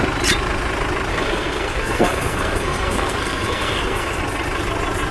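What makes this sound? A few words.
ambience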